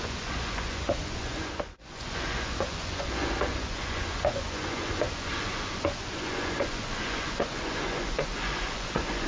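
A hiker's footsteps on a steep rocky path, a sharp step about every three-quarters of a second, over the steady rush of a mountain stream. The sound drops out briefly about two seconds in.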